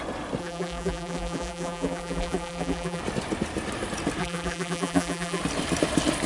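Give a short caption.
Rapid hoofbeats of two trotters pulling sulkies at speed on a dirt track.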